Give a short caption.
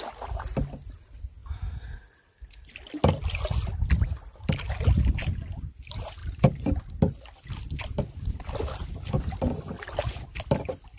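Wind gusting on the microphone and small waves slapping against the hull of a Swift Solo Prospector canoe under way, with scattered knocks and splashes.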